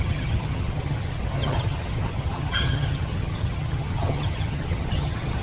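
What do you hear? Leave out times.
A few faint, short bird calls over a low, uneven rumble of wind on the microphone.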